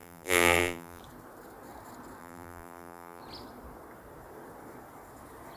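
A person's short breathy exhale about half a second in, then faint steady background hiss.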